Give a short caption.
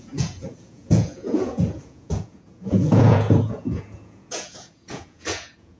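A run of irregular knocks and clunks, like tools or materials being handled.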